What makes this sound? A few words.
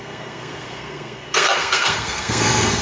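motorcycle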